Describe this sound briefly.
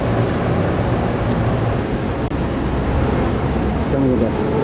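Steady city traffic noise heard from the open top deck of a double-decker tour bus, with the bus's engine running underneath and indistinct voices now and then.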